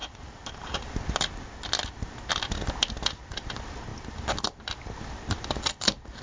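Metal tip of a small tool clicking and scraping on a burnt surface-mount OPA827 op-amp chip and its little perfboard adapter: a series of irregular sharp clicks and scratches.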